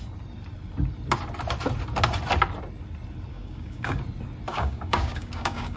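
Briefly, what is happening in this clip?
Sliced bitter melon pieces dropped by hand into a stainless steel pot of broth and vegetables: irregular soft taps and knocks, over a low steady hum.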